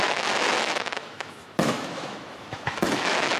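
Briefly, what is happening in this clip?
Aerial firework shells bursting overhead.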